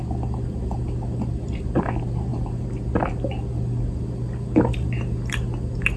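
A person sipping an energy drink from a small glass and swallowing, with a few faint gulps about one and a half, two and a half and four and a half seconds in, over a low steady hum.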